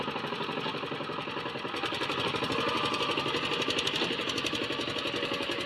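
Power tiller's single-cylinder diesel engine running with a rapid, even firing beat. About two seconds in it picks up and runs louder and harsher as it works harder through the mud, with black smoke puffing from the exhaust.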